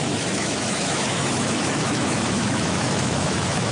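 New Shepard booster's single BE-3 hydrogen-oxygen rocket engine firing at liftoff as the rocket climbs off the pad: a loud, steady rushing noise spread from deep lows to high hiss.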